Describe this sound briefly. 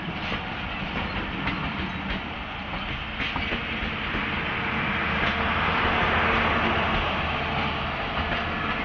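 Passenger train coaches rolling past at close range, wheels clicking over the rail joints under a steady rumble.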